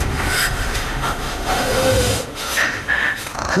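Several quick, heavy panting breaths and gasps of frightened people, easing off after about two and a half seconds.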